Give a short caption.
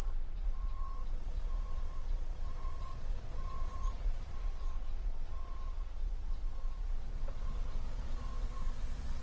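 Roll-off garbage truck's diesel engine running.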